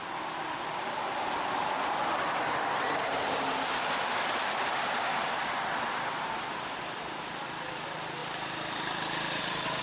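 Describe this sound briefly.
Road traffic: two vehicles pass one after the other, their tyre and engine noise swelling and fading.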